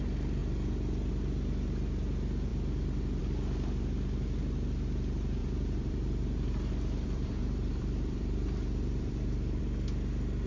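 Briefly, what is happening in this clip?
A boat's engine running steadily: a low, even drone that does not change.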